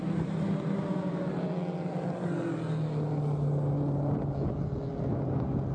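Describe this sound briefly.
Small-displacement vintage race car engine, heard from inside the cockpit, running hard at racing pace. Its note climbs and drops repeatedly as it works through the gears.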